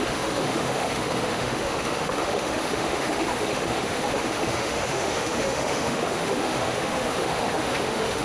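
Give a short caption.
Shallow rocky mountain stream running over stones: a steady rush of flowing water.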